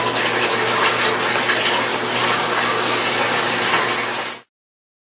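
Steady even hiss of outdoor background noise with a few faint thin high calls in it, cutting off abruptly about four and a half seconds in.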